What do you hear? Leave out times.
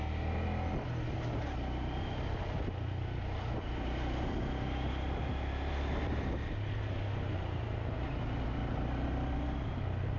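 Small motorcycle engine running at low speed in city traffic, heard from the bike itself, with a steady low drone that rises and falls a little with the throttle.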